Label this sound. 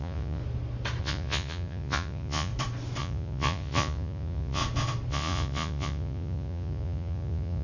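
clicks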